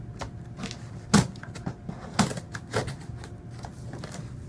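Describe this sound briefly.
A cardboard shipping box being opened by hand.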